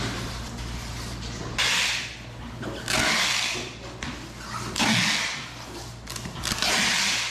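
Clear packing tape pulled off its roll in four long rips as a polystyrene foam cooler is taped shut, over a steady low hum.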